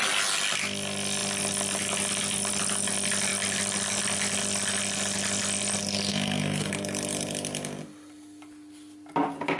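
Carbon arc of a SIP carbon-arc brazing torch burning at 80 amps between two carbon electrodes. It is a loud crackling hiss over a steady mains buzz, struck at the start and cut off suddenly about seven and a half seconds in.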